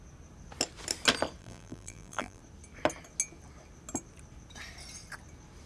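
Dishes and cutlery clinking at a dining table: a scatter of about ten light, sharp clinks of china, the loudest about a second in.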